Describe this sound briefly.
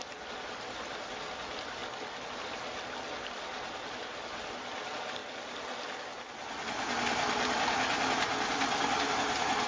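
Water gushing from the antique centrifugal pump's discharge hose and splashing into a galvanized stock tank, with a machine running steadily beneath.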